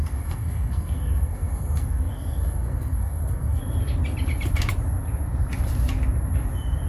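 Outdoor ambience: a small bird giving short chirps about once a second, over a steady high-pitched whine and a low rumble, with a few sharp clicks a little past the middle.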